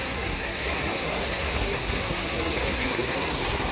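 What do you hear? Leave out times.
Steady rush of Athabasca Falls, a large waterfall, heard close up.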